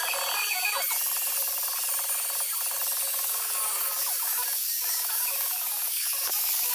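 Corded electric chainsaw cutting into a hardwood root block, a steady buzz with a few short dips as the bar is worked through the wood.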